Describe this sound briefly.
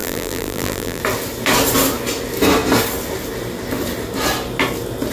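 Wooden spatula scraping and knocking against a nonstick frying pan as scrambled egg bhurji is stirred.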